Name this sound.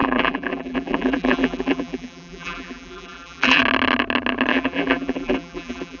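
padel court wall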